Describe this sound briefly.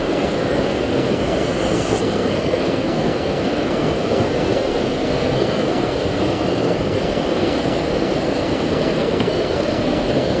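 Steady rush of white water tumbling over boulders in a small rocky stream cascade, close by.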